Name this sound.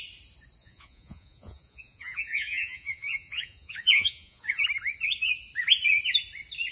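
bulbul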